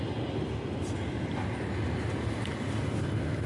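Steady low rumble of distant city traffic.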